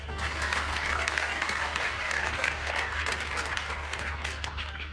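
Audience in a large hall applauding a graduate: dense, steady clapping that starts just after the name is read, with single claps standing out more near the end.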